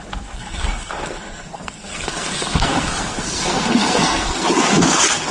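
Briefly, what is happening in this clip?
Footsteps and rustling through tall grass and reeds on tussocky, marshy ground.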